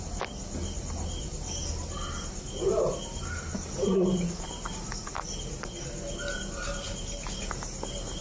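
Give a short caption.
Crickets chirping steadily in the background, with a few sharp clicks.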